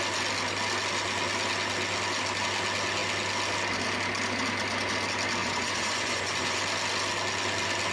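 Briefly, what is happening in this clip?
Milling machine spindle running steadily with a constant hum and whine while a small drill bit cuts the crank pin hole in a metal crank web.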